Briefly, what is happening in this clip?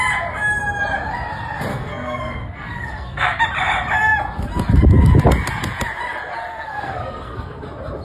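Several gamefowl roosters crowing over one another, mixed with clucking, in near-continuous overlapping calls.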